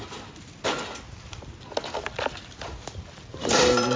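Wire cage live traps rattling and clanking in several sharp bursts as they are handled to let young raccoons out, with rustling in the leaves; the loudest, longest clatter comes near the end.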